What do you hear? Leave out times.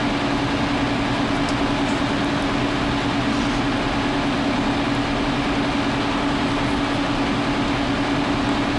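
A steady hum with hiss, unchanging throughout, with one low tone standing out.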